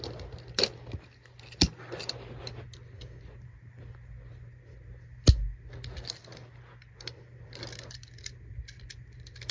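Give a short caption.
A small Tomica die-cast toy car handled in the fingers: scattered clicks and taps with soft rubbing and rustling between them.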